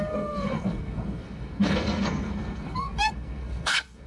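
Small dog whining in a high, held call that slides down at its end, then a wavering yip about three seconds in. A single loud, sharp bark comes just before the end.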